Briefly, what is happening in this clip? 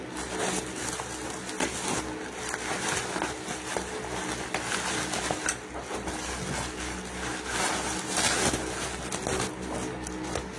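Plastic bubble wrap crinkling and crackling as gloved hands handle and unwrap it, with irregular sharp clicks scattered throughout.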